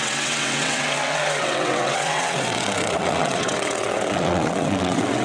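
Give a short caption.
Mega truck engine revving hard under racing load, its pitch climbing and dropping again and again with the throttle.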